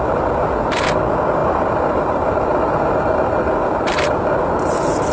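Two short, scratchy chip notes about three seconds apart, from a male Anna's hummingbird, over a steady background hiss.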